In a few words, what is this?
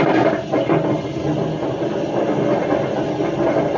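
washing machine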